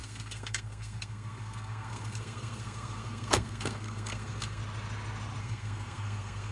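A 2013 Dodge Charger R/T's 5.7-litre HEMI V8 idling steadily, with a sharp click of the rear door handle and latch about three and a half seconds in.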